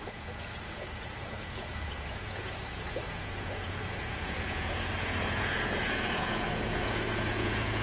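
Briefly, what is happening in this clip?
Steady outdoor background noise with a low hum.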